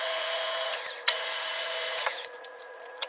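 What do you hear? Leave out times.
Milling machine spindle running with a steady whine while a twist drill pecks into a metal plate.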